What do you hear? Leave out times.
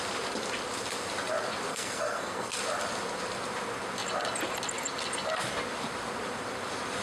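A swarm of honey bees in flight, a dense steady buzzing with many small ticks from bees passing close.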